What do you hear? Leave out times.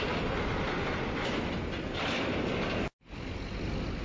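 Intercity bus moving past with its engine running, heard as a loud, noisy rumble that swells in a few surges.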